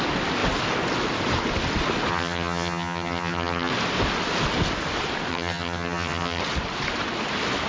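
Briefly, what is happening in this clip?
Rushing whitewater of a river rapid at high water, a steady loud rush with scattered sharper splashes.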